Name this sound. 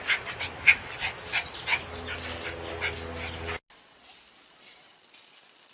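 dog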